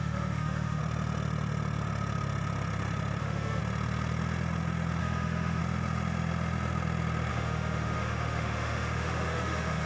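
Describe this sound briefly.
Farmtrac 6050 4WD tractor's diesel engine running steadily under load while it drives a rotavator through wet paddy soil.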